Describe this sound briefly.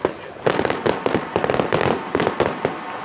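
Fireworks display.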